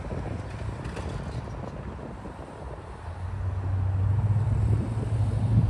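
Road traffic passing a railroad crossing, with wind buffeting the microphone. About halfway through, a steady low engine hum comes in and grows louder as a vehicle draws near.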